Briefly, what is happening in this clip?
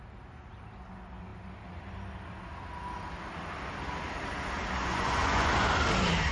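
Amtrak Acela Express electric high-speed trainset passing through at speed.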